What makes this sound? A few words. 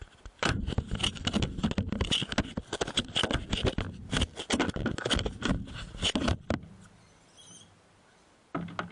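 plastic wrapper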